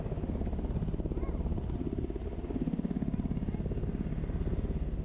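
Firefighting helicopter hovering low over the water to take on water, its rotor blades beating with a fast, even pulse that swells slightly about three seconds in.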